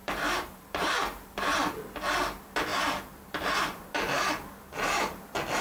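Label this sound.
file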